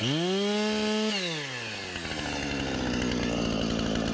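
Husqvarna 455 Rancher two-stroke chainsaw revved once, held high for about a second, then dropping back to a steady idle.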